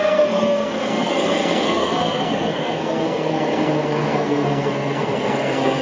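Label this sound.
electric train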